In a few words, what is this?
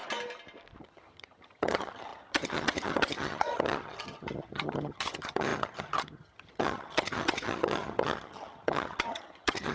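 shotgun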